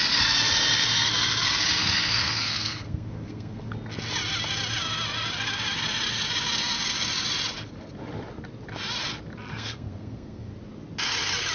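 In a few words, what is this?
RC tractor motor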